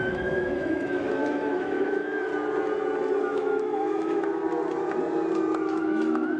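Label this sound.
firecrackers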